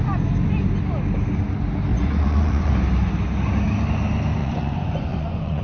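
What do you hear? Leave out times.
Steady traffic noise.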